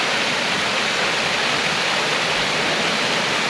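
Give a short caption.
Water rushing steadily over a partly ice-covered waterfall.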